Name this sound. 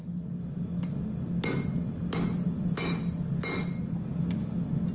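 hammer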